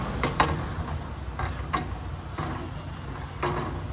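A steady low engine rumble with about seven sharp knocks and clatters scattered over the few seconds; the loudest comes about half a second in.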